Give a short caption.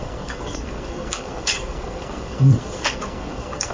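Close-miked wet chewing of juicy orange segments: scattered small smacks and clicks from the mouth.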